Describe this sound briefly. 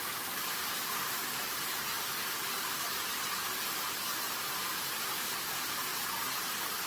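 Shower water running steadily, an even hiss of spray.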